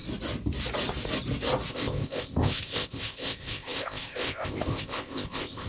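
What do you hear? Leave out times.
A stone roller rubbed quickly back and forth on a flat stone grinding slab (sil-batta), crushing spices.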